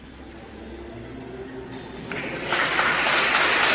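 Church congregation applauding, breaking out about two and a half seconds in after a quiet murmur of the large hall, and growing louder.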